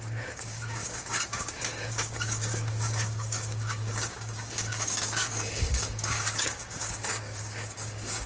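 Footsteps of a person walking briskly on a dirt forest trail, irregular soft steps with a faint steady low hum underneath.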